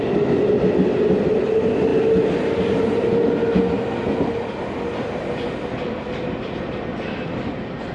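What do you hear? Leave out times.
JR Central 313 series electric train pulling out of the platform and speeding up. Its motor whine climbs steadily in pitch over a rolling rumble, with wheels clicking over rail joints.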